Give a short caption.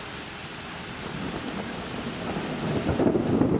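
Steady heavy rain with rolling thunder from a lightning strike.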